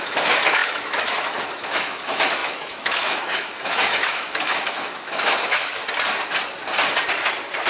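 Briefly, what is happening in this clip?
Power-driven jacquard loom weaving a rug: a fast, continuous mechanical clatter of many knocks.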